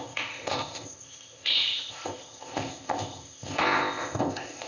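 Kitchen clatter of steel utensils: a series of short knocks and clicks, with a sharp ringing clink about one and a half seconds in and another loud knock near four seconds.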